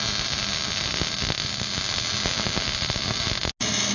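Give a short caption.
Wire-feed (MIG) welding arc crackling and hissing steadily.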